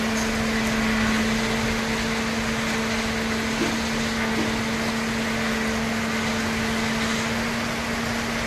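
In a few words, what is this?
rain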